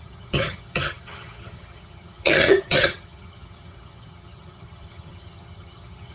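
A person coughing: two coughs, then two louder coughs about two seconds later.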